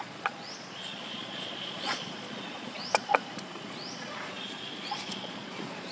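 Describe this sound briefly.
Outdoor natural ambience.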